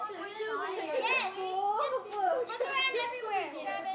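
Children's high, excited voices calling out continuously, several at once.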